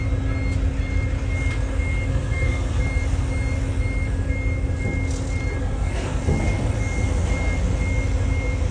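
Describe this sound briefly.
A vehicle's reversing alarm beeping steadily at a high pitch over a loud, steady low rumble and hum.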